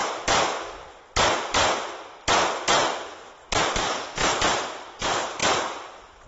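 Competition pistol, a double-stack 1911-style gun, firing about fifteen sharp shots in quick pairs, the two shots of a pair about a third of a second apart. The shots stop about a second before the end.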